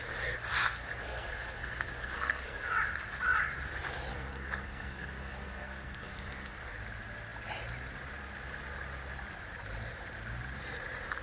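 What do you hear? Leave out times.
Crunching footsteps in dry fallen leaves, a few separate steps.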